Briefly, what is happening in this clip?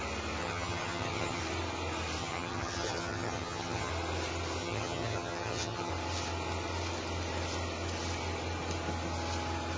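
Massey Ferguson 385 tractor's diesel engine running hard under heavy load, a loud steady low drone as it strains to haul an overloaded sugarcane trolley.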